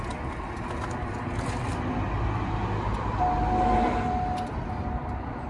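Electric drive motor of a remote-controlled swivel passenger seat running, turning the seat outward toward the door opening. A steady low hum, with a thin whine joining for about a second midway.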